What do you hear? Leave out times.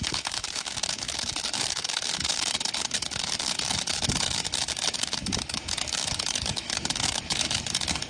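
Crackling firework going off.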